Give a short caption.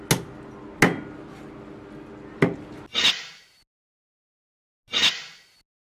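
Cleaver chopping on a wooden chopping block: a run of irregular sharp chops over a steady low hum.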